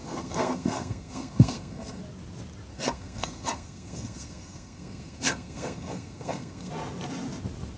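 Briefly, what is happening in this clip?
Handling noise on a phone microphone: scattered rubbing and small clicks.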